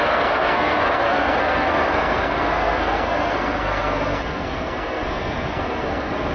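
Airbus A330-200 jet engines (Pratt & Whitney PW4000) running as the airliner rolls along the runway after landing, a steady noise that fades away. About four seconds in it gives way to quieter, steadier noise.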